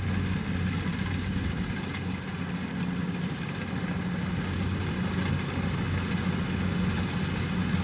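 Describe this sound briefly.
Kubota rice combine harvester's diesel engine running steadily under load as it cuts and threshes the crop: a loud, low, even drone that swells and eases slightly a few times.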